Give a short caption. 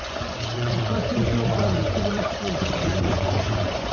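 Shallow river water running steadily over a rocky bed, a soft even rush, with faint indistinct voices of people talking under it.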